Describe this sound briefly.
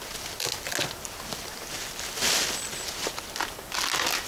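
Papery birch bark being torn and peeled off by hand.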